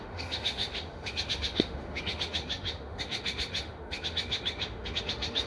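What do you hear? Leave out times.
Birds calling.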